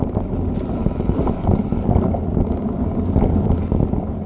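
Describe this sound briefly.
Mountain bike rolling fast along a dirt singletrack: a steady rumble and rattle from the tyres and frame over the trail, with wind buffeting the ride camera's microphone.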